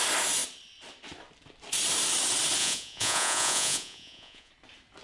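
Compressed-air gravity-feed paint spray gun spraying in three short bursts of hiss, each under a second and cut off sharply as the trigger is released.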